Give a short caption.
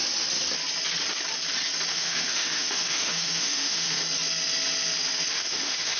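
Meccano marble machine running: its metal crankshaft, pulleys and linkages clatter steadily while glass marbles click against one another and the metal track, over a steady low hum.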